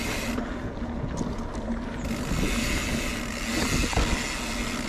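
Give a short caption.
Mountain bike rolling fast over a dirt trail: tyres on dirt and a steady rattle and knocking of the bike over bumps.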